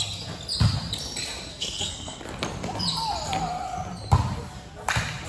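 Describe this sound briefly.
A basketball bouncing on a hard court: a handful of irregular, sharp thuds, with faint voices in the background.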